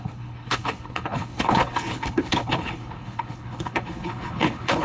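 Scattered light clicks and knocks as the rubber latch strap on an Everchill RV refrigerator door is handled and unhooked from its knob, the sharpest about one and a half seconds in and a cluster near the end, over a steady low hum.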